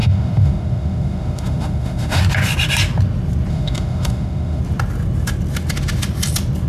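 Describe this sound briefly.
Kitchen knife cutting through a raw red apple on a bamboo cutting board: crisp crunching cuts in three short bursts.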